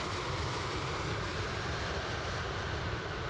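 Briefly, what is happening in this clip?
Boeing 737-800's CFM56-7B jet engines on a landing rollout.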